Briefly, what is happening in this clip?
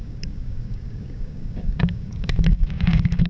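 Pool water sloshing and gurgling against a GoPro's housing as it rides at and below the surface, heard as a muffled low rumble with scattered sharp clicks and knocks.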